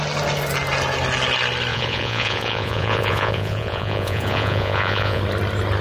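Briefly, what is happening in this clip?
Aircraft flying past overhead: a steady engine drone whose low hum drops in pitch.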